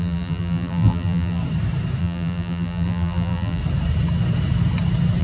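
Steady low outdoor rumble, with a faint thin high tone held above it and a few faint ticks.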